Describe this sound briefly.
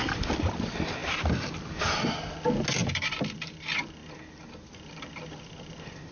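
Handling noise on an aluminum boat: water splashing as something is hauled over the side, with wind on the microphone.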